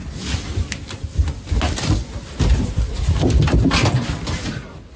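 Bare feet walking on a wooden floor: soft, irregular thumps with scattered light knocks and clicks.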